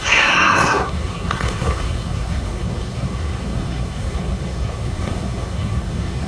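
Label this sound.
cat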